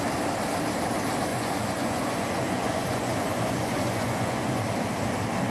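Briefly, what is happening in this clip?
Sugarcane harvester and the John Deere tractor hauling its cane wagon working side by side: a loud, steady drone of engines and machinery that stays even throughout.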